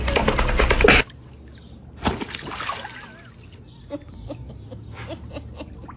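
About a second of loud rustling and knocking that cuts off abruptly, then quiet sloshing of pool water around wading dogs, with one soft thump and a few faint chirps.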